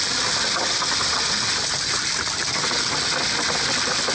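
Steady gush of water spraying into a plastic water table, with splashing as a dog snaps at the stream.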